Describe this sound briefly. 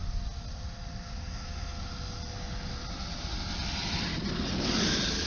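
Steady whine of a hovering multirotor drone carrying the camera.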